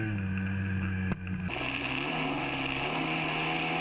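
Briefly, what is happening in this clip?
Two-stroke Sea-Doo personal watercraft engine running at speed over a rush of water spray and wind.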